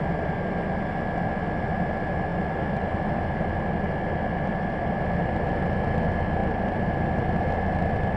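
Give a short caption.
Cabin noise of a Bo 105 helicopter in flight: its twin turboshaft engines and rotor running steadily, a steady high whine over a dense low rumble.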